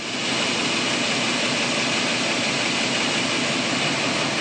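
Web-fed offset printing press running: a steady, loud mechanical din with a hiss, swelling over the first half second.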